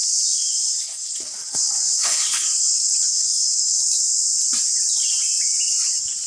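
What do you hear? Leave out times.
Steady high-pitched drone of forest insects.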